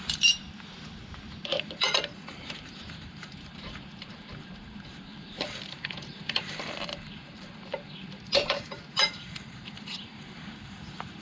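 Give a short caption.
Scattered sharp metal clinks and taps, a few ringing briefly, as a flathead screwdriver pries the pushrod cover clips out of a Harley-Davidson Ironhead Sportster engine and the small steel parts knock together. A steady low hum runs underneath.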